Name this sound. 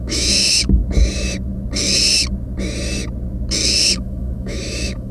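barn owl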